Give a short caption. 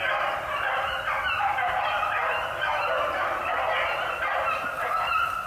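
A pack of young beagles baying as they run a rabbit's trail, many voices overlapping in a continuous chorus.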